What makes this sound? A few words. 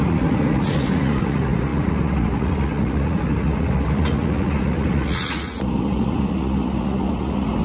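truck engine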